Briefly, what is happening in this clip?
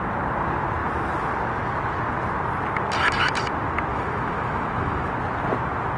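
Steady outdoor background hiss.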